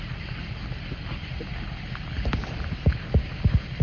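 Horse's hooves thudding dully on a soft sand arena floor, with a few loud thuds in the last second. A steady low rumble underlies them, typical of wind on the microphone.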